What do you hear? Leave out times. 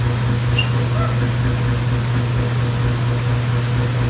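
Steady low hum through the room.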